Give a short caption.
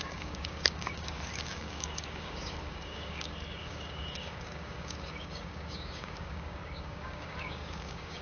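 Bare hands digging and squelching in wet mud, with scattered small clicks and a few sharper ones. Birds chirp faintly in the background over a steady low hum.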